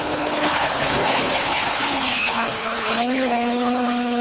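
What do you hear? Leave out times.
Kit-Car and S1600 class rally car engines at full throttle on stage runs, pitch climbing and dropping back at each gear change.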